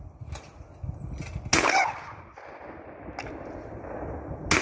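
Two loud shotgun shots about three seconds apart, each with a short ringing tail, with a few fainter sharp cracks between them, as clay targets are shot at.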